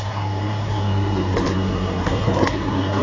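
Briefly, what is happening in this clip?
Suzuki RM125 two-stroke dirt bike engine on the trail, revving up and falling off again and again as the throttle is opened and shut through the gears. Rattles and knocks from the bike run through it.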